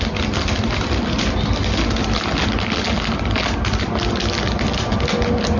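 Scattered small, irregular clicks over a low steady background noise.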